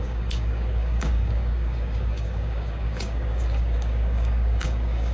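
Tarot cards being handled and laid down in piles on a table: about four sharp card clicks, irregularly spaced, over the steady low hum of an electric fan.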